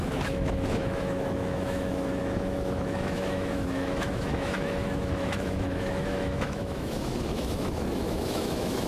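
Inshore lifeboat's outboard engine running under way at a steady pitch, under a loud rush of wind and water with a few sharp knocks. The engine note fades out about six and a half seconds in, leaving the rush.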